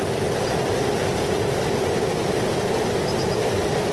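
Steady rush of river water pouring down a stepped concrete cascade, an even unbroken roar of white water.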